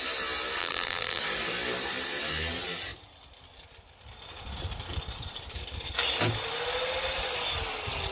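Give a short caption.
Angle grinder cutting through a car's rusted sheet-steel rocker panel in two long runs.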